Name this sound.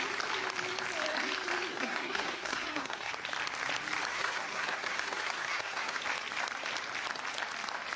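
applause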